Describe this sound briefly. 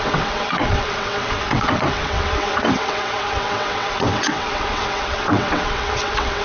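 Steel pipe clamps being set and tightened during a woodworking glue-up.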